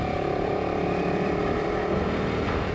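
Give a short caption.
Motorcycle engine running on the move, its pitch drifting up and down with speed, over steady road noise.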